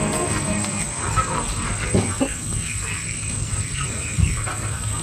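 Backyard chickens, a flock of chocolate silver laced Orpingtons and Rhode Island Whites, clucking and giving many short, high peeps throughout, with a few soft knocks about one and a half and four seconds in.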